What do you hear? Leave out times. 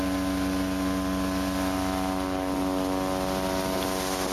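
A loud, steady low drone at one constant pitch on board a large bulk carrier, with wind noise over it.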